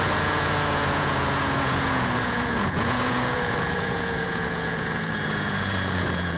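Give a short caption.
Suzuki Hayabusa 1300 inline-four motorcycle engine, heard onboard the race car it powers, running hard on track. Its pitch climbs and falls with the gear changes.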